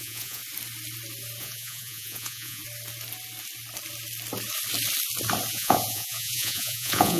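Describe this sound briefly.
Chicken, egg and vegetables sizzling in a nonstick frying pan while a wooden spatula stirs and scrapes through them.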